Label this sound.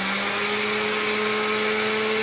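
blender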